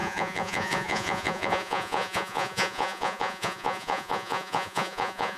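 A knife chopping dried red chilies on a thick round wooden chopping block: a steady run of sharp knocks, about five strokes a second, each with a brief ring.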